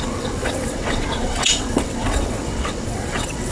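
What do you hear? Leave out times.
Close-miked chewing and wet mouth sounds of a person eating rice and curry with the hand, with irregular sharp smacks and clicks throughout.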